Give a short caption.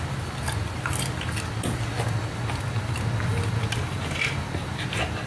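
An old dog chewing and crunching pieces of raw vegetable from a bowl, with many short, crisp crunches and clicks scattered throughout. A steady low hum runs underneath.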